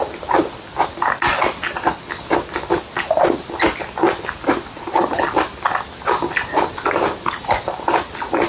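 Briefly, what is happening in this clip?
Close-miked chewing of soft cooked potato and tomato gratin: a run of wet mouth clicks and smacks, with several louder, noisier moments spread through.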